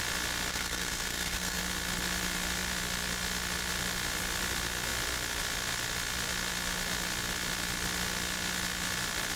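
Steady hiss with a faint, even electrical hum and no other sound: the noise floor of an old home-movie film transfer.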